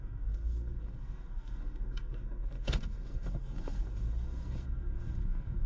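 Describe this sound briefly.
A car running, a steady low rumble.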